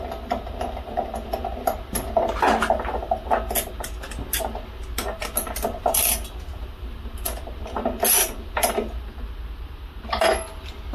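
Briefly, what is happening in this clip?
Hand tools clinking and scraping on metal as a new spark plug is fitted with a spark plug socket on an extension: scattered light clicks and a few sharper knocks, with the engine not running.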